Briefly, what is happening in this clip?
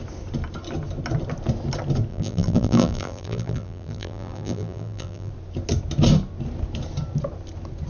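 Scattered light clicks and taps of a 3D-printed bracket and its slot nuts being worked along an aluminium T-slot extrusion by hand.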